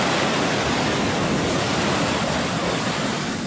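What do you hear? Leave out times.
Ocean surf breaking and washing up the beach, with wind on the microphone.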